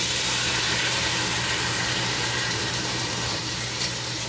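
Ninja Foodi pot on sear/sauté sizzling steadily as two cans of undrained black beans are poured in, over a constant low hum; the sizzle eases slightly toward the end.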